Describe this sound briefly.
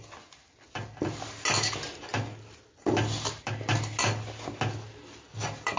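A hand kneading a grated potato and arrowroot mixture in a stainless steel bowl: irregular knocks and scrapes of fingers and dough against the steel.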